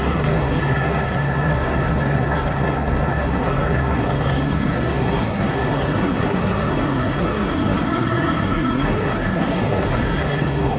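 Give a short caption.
Helicopter in flight, heard on board: a loud, steady drone of engine and rotor, with a few steady whining tones above it.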